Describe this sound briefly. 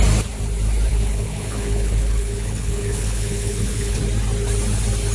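Steady mechanical running noise of an automatic breathing-filter installing machine line: motors, robot and conveyor giving a low drone.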